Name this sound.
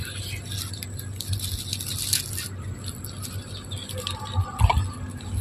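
dry leaves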